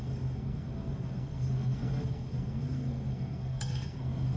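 A metal spoon working through beef on a cast-iron sizzling plate, with one sharp ringing clink of spoon on the iron near the end, over a steady low hum.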